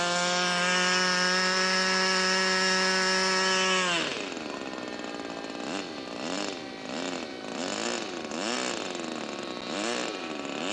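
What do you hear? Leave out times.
RC model airplane engine running at high, steady revs.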